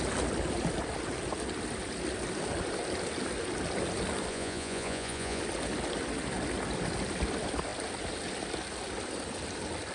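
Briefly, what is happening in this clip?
Floodwater rushing and gurgling steadily down a street storm-drain grate partly clogged with litter and leaves.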